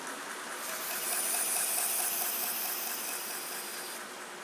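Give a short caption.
Knife edge stropped on a leather strop belt running on a 2x72 belt grinder.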